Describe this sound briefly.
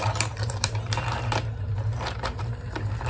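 A thin wooden stirrer stirring a strawberry milk drink in a glass.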